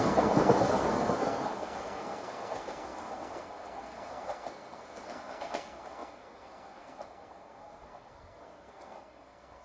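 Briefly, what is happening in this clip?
A train passing by, its wheels clattering over the rail joints.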